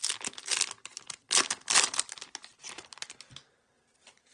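The wrapper of a 2024 Topps Update fat pack being torn open and crinkled by hand, in a rapid run of loud rustling rips. The tearing stops about three and a half seconds in, with one small click after it as the cards are slid out.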